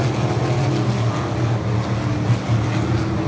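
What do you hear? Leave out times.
A field of winged sprint cars racing on a dirt oval, their methanol-burning V8 engines running hard in a continuous loud drone.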